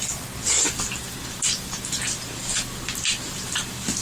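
Eating by hand from steel plates: fingers mixing rice and curry, and mouth sounds of eating, heard as a handful of short smacks over a steady low hum. The strongest smack comes about a second in.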